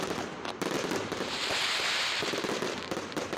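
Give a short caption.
Fireworks display: shells launching and bursting in a rapid, uneven run of sharp bangs.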